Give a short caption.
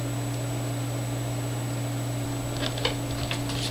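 Steady low hum.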